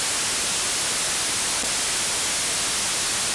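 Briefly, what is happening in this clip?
Loud, steady hiss like white noise or static, even and unchanging, strongest in the treble, with no other sound in it.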